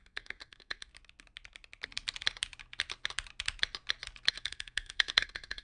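Typing on a Keychron Q1 aluminium gasket-mount keyboard with lubed and filmed Gateron Black Ink V2 switches and a sheet of sorbothane damping the case, a rapid run of muted keystrokes. The typing gets louder and busier about two seconds in.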